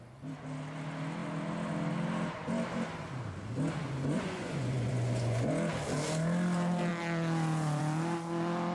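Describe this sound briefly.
Rally cars on a gravel stage passing one after another, engines revving hard. The engine pitch climbs through each gear and drops sharply at every shift or lift, many times over.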